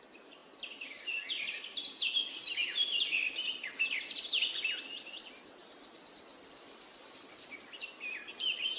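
Birds chirping in quick, falling notes over a high, fast-pulsing insect trill, the trill loudest in the second half.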